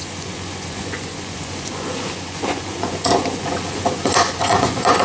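Small precision screwdriver turning screws into the plastic case of an IKEA Vindriktning air quality sensor to hold a replacement circuit board. Quiet at first, then a string of small sharp clicks and ticks in the last two seconds or so.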